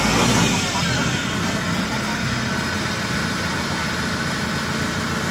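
Engine of a small tracked rice-carrier crawler running steadily as it creeps along on its tracks. A single short knock comes near the end.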